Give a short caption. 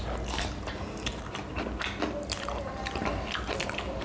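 Two people eating watery panta bhat by hand: irregular chewing and mouth smacking with wet rice being squished between fingers, over a faint steady low hum.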